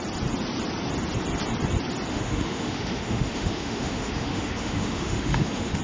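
Steady rush of ocean surf from waves breaking on the beach, heaviest in a low rumble.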